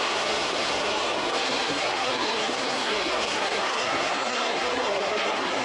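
Freight train rolling on the rails: a steady noise of wagon wheels on the track, with no separate knocks or squeals standing out.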